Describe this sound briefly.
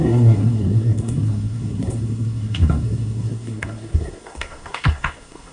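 Computer mouse and keyboard clicks.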